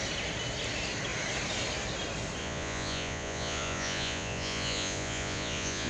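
Container freight train running past on the adjacent track: a steady noise of wagons and wheels on rails, with birds chirping faintly over it.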